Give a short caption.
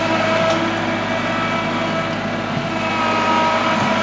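Kubota L3301 HST tractor's three-cylinder diesel engine running under load with a steady whine as it strains to drag a heavy log through mud.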